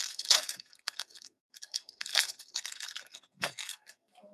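A foil-wrapped pack of 2015-16 Upper Deck Series 1 hockey cards being torn open and crinkled by hand, crackling in bursts: loudest in the first second, again about two seconds in, with a short crinkle near the end.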